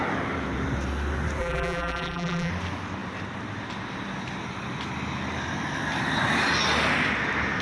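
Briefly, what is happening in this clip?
Road traffic on a multi-lane city street: cars and vans passing one after another, each swelling and fading away, about four passes in all.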